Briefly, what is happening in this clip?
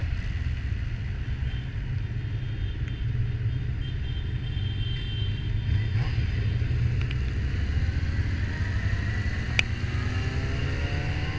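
Motorcycle engine running with a steady low rumble.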